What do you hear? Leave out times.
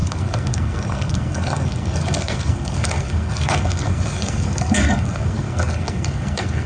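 A pit bull biting and chewing on half a raw chicken, with irregular sharp crunches and gnawing noises, over a steady low hum.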